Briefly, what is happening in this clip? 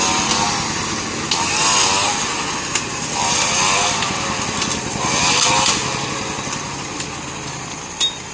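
Road traffic: vehicles passing one after another, their sound swelling and fading, with a few sharp clicks along the way.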